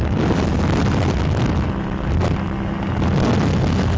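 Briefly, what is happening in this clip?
Kolb Firefly ultralight aircraft's engine and propeller running steadily in flight, with wind rushing over the microphone.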